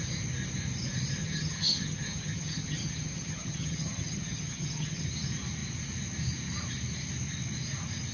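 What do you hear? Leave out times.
Crickets and other night insects trilling steadily, high-pitched and faint, with a scatter of short chirps.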